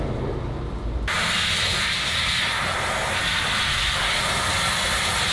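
A loud steady hiss starts suddenly about a second in, over a low machine rumble, and cuts off near the end.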